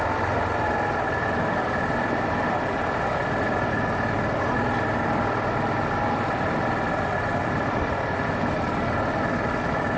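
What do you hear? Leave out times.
Yamaha Kodiak 450 ATV's single-cylinder engine running steadily at low trail speed, heard close up from the handlebars, with a thin steady high whine over the engine note.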